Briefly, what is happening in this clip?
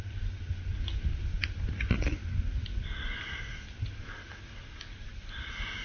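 Wind buffeting a small handheld camera's microphone: a continuous low, uneven rumble.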